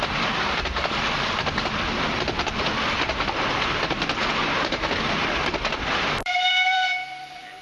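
Wheel and rail noise from inside a 15-inch gauge steam train carriage on the move, with the clickety-clack of rail joints. About six and a half seconds in, the running noise cuts off and the locomotive's whistle sounds one held note, which fades away.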